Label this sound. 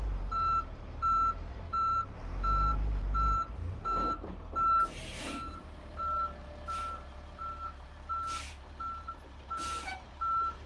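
truck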